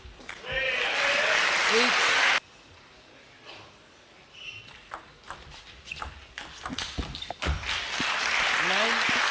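Table tennis ball clicking off bats and table during rallies. Twice a point ends in crowd applause with a voice shouting over it. The first burst of applause cuts off suddenly about two and a half seconds in, and the second comes near the end.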